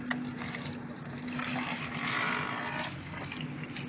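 JCB 3DX backhoe loader's diesel engine running with a steady hum while its bucket crushes bamboo house walls, with scattered cracks and a burst of crackling and snapping in the middle. The engine hum stops about three seconds in.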